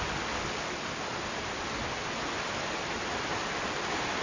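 Steady rain falling from a hurricane rain band, an even hiss of rain on the patio tiles and gravel.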